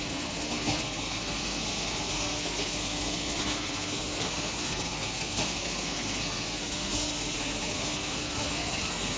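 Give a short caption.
Robotic carton packing line running: a steady hiss of machinery with a faint low hum and a high steady tone through it, and scattered light clicks.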